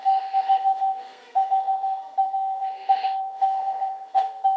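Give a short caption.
Morse code heard from an amateur radio transceiver: one steady mid-pitched tone keyed on and off in quick dots and dashes, with short gaps between groups.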